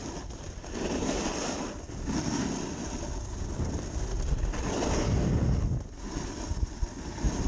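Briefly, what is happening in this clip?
Wind rushing over a worn action camera's microphone as a snowboarder rides down a groomed slope, mixed with the hiss of the board sliding over the snow.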